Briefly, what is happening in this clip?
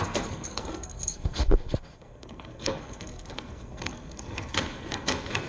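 Keys jangling, with small metal clicks and rattles from a brass doorknob and deadbolt being handled.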